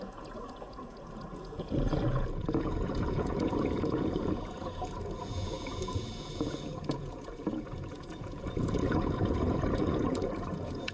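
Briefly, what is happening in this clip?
Scuba diver breathing through a regulator underwater.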